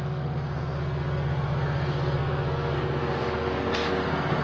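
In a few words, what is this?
passenger train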